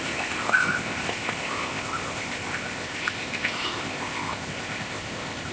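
Flamingos calling: one short call just before a second in, the loudest sound, then a few fainter calls, over a steady noisy background.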